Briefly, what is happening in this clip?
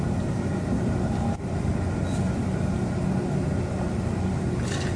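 A few light clicks and taps of a measuring spoon against a glass bowl as seasoning is added, over a steady low background rumble.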